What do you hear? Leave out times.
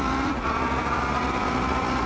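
2017 Yamaha FZ-09's 847 cc inline three-cylinder engine accelerating hard through the gears.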